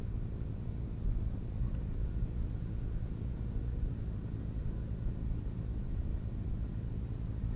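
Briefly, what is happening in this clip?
Steady low rumble of background noise, with a faint, constant high-pitched whine above it.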